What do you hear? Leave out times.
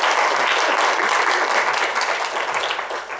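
Audience applauding.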